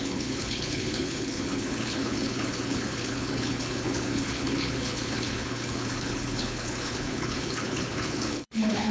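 A Panasonic 8.5 kg top-load washing machine filling: water streams from the top of the tub onto the clothes with a steady rushing splash and a low hum. Near the end the sound cuts out briefly and a person's voice begins.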